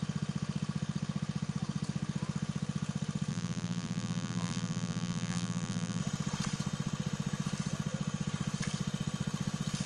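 A small engine running steadily at constant speed, its exhaust beat fast and even, with a few faint short clicks over it.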